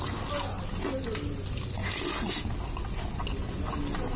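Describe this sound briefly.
Close-up eating sounds: wet chewing and sharp mouth clicks, with fingers squishing rice mixed with dal and curry on a plate.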